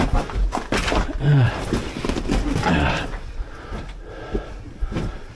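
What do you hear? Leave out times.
Loose rock and gravel crunching, clattering and scraping as someone scrambles over rubble, in irregular knocks and shuffles.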